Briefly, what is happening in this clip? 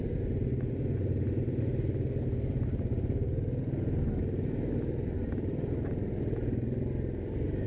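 Yamaha Grizzly 700 ATV's single-cylinder four-stroke engine running steadily under way.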